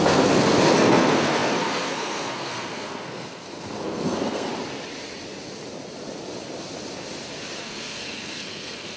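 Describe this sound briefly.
Sea surf breaking on a beach in strong wind, with wind rushing over the microphone and two loud surges.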